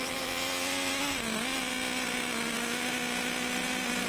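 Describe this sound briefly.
A small engine runs steadily at a fairly high, even pitch. It rises a little early on and dips sharply in pitch several times, as if briefly throttled back.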